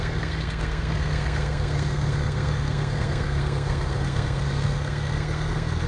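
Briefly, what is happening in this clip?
Vintage cable-operated power shovel's engine running steadily as it digs and hoists a dipper of dirt.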